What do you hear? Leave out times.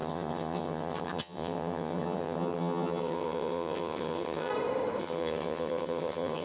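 A vehicle engine running steadily, its pitch rising slowly.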